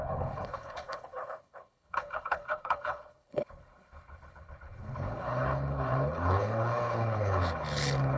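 Race car engine heard from inside the caged cabin: the engine sound dies away, a quick run of clattering and scraping follows, then the engine revs up, falls back and keeps running as the car slides across wet grass.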